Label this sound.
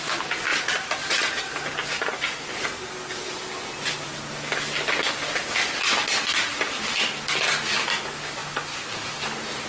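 paper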